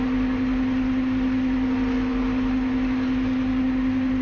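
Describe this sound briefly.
Tractor engine running steadily under load while driving a tractor-mounted forage harvester that cuts standing maize for silage, with a constant hum from the machine.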